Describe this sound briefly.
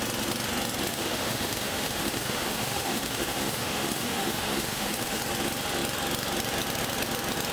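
Craftsman LT11/36 lawn tractor engine running steadily under way, heard from the driver's seat; the owner says the engine still needs a little tuning up.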